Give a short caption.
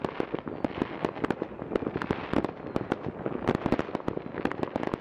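Many fireworks going off at once: a dense, unbroken rattle of pops and bangs.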